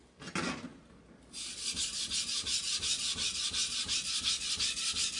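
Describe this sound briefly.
A steel kitchen knife blade is rubbed back and forth in rapid, even strokes on a wet whetstone.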